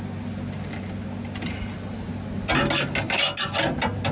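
Steady low hum, then about two and a half seconds in a quick, irregular run of loud metallic knocks and rattles as the cut inner wheel-well sheet metal is worked loose.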